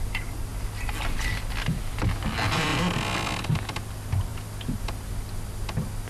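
Clicks and rattles of a handheld lip-grip fish scale being clamped onto a largemouth bass's jaw and lifted to weigh it. A brief rushing scrape comes about halfway through, over a steady low hum.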